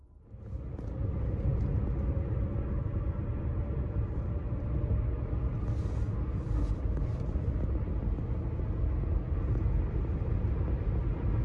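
Road and tyre noise inside a moving car on the highway: a loud, steady low rumble that starts abruptly about half a second in.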